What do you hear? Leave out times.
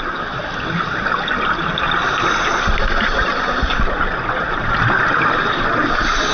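Muffled underwater sound heard through an action camera's waterproof housing: scuba regulators' exhaled air bubbling over a steady hiss, with a few low thumps.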